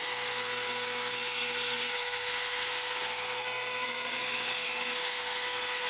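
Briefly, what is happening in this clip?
Dremel rotary tool running at a steady high whine, its pink grinding stone working the sharp crimped edge of a steel recoil spring guide rod into a smooth concave contour and bevel.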